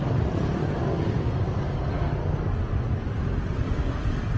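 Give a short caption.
Busy street ambience: a steady rumble of road traffic going by.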